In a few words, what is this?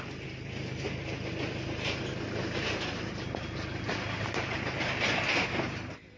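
tractor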